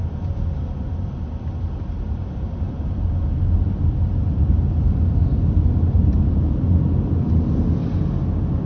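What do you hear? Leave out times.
Car cabin noise while driving.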